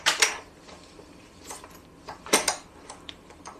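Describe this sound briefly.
Sharp metallic clinks and knocks.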